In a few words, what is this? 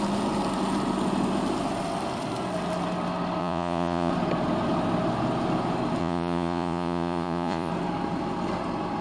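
tractor engine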